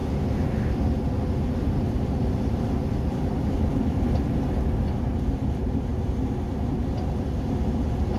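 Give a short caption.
Steady engine and road rumble heard from inside a vehicle's cabin while cruising on a highway, with a few steady engine tones under the tyre noise.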